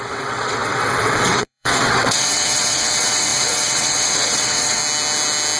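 Ignition coil fired rapidly by a coil pulser tester, its spark snapping across a spark-gap tester as a steady buzzing crackle, with a brief cut-out about one and a half seconds in.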